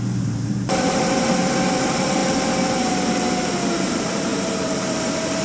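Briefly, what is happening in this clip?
John Deere cotton picker running while harvesting.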